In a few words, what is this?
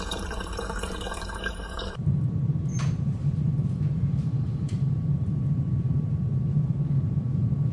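running water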